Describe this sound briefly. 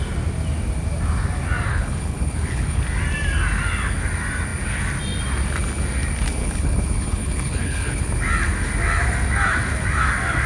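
Birds calling in harsh, repeated bouts that come and go, over a steady high thin tone and a low rumble.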